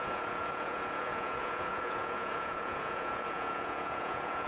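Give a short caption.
Honda 250cc motorcycle engine running at a steady cruise on a bumpy dirt road, with wind and road noise and a constant high whine throughout.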